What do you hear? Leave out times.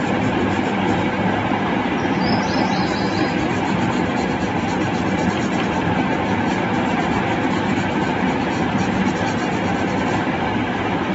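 Felt-tip marker tip rubbing and scratching on paper while a thin band is coloured in, over steady background noise.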